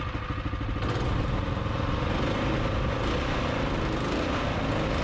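Troy-Bilt snowblower engine running steadily with an even firing beat; it runs louder about a second in.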